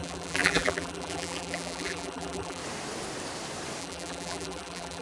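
Steady hiss of rain-like noise, with one short, sharper sound about half a second in.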